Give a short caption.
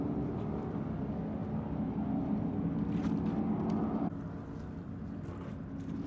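High-performance offshore powerboat engines running at speed, a steady deep drone with gusts of wind on the microphone.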